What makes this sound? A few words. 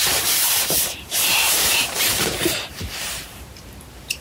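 rustling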